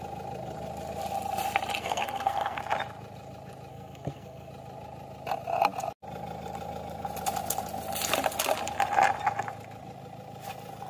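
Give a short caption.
A car's tyre rolling over and crushing objects on asphalt (a sealed snack packet, plastic cups of liquid, tomatoes): about four bursts of crunching, popping and squashing.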